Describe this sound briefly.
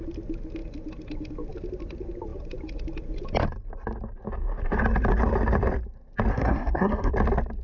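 Muffled underwater sound picked up through an action-camera housing: water rushing and knocking against the housing. A low hum slides down in pitch in places, and the sound cuts off and changes abruptly several times.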